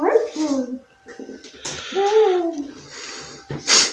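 A person's wordless voice sounds: two short hummed utterances, the first falling in pitch, the second rising and then falling, with a soft rustle between and after them.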